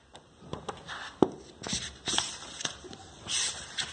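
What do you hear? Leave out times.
Pages of a thick paperback book being turned and handled by hand: papery rustles and swishes, with a few sharp taps.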